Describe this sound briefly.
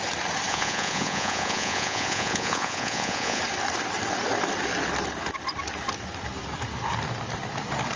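S-gauge model train running along the track: the Flyonel Docksider locomotive's small electric motor gives a steady whine over the rattle of the wheels on the rails, heard up close from the flatcar it pushes.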